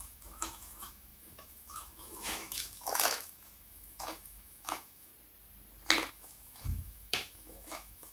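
Close-up eating sounds: a person biting and chewing a slice of stone-baked vegetable pizza, with irregular crunches and wet chewing clicks. There is one low bump a little past the middle.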